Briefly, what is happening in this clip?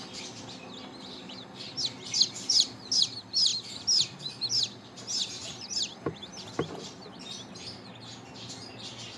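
Newly hatched chicks peeping shrilly and rapidly, dense and overlapping over a low steady hum.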